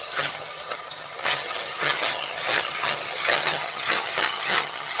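Die-cast Hot Wheels cars racing round a four-loop track set and through its motorized booster: a steady whirring hum with a rapid clatter of clicks, about three or four a second.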